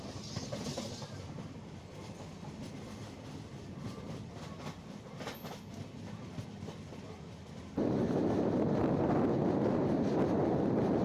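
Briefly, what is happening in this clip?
LHB passenger coach running at speed, its wheels rumbling on the rails with the clickety-clack of rail joints and points, heard from the open doorway.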